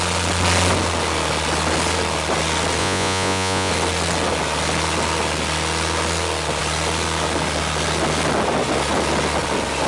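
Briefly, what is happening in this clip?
Motorboat engine running steadily at speed with a loud low drone, over the rush of water and wind along the hull.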